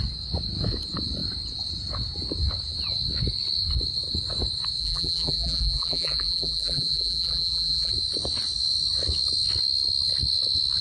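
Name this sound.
insects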